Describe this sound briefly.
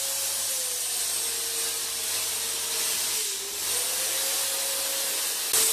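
Handheld electric ULV cold fogger running and spraying disinfectant mist: a steady motor whine over the hiss of the spray.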